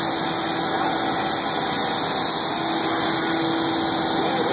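Electric T-Rex 450 model helicopter hovering: steady whirr of its electric motor and spinning rotor blades.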